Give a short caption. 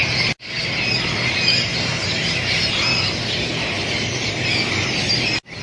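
A dense chorus of wild birds chirping and calling in the trees, many short high chirps overlapping.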